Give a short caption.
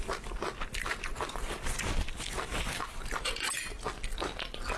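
Close-miked eating sounds: chewing and biting on braised beef bone marrow, with many small, irregular mouth clicks throughout.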